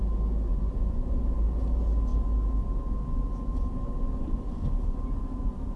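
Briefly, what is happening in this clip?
Car driving, heard from inside the cabin.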